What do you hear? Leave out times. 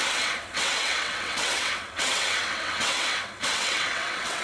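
Narrow-gauge steam tank locomotive U37 002 working slowly.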